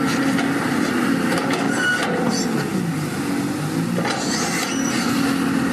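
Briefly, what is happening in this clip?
Crawler bulldozer working: its diesel engine runs steadily under load while the steel tracks give a few short squeaks and clicks.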